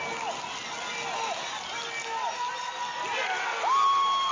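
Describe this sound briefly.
Spectators in the stands cheering and yelling for a base hit, many short high-pitched shouts overlapping.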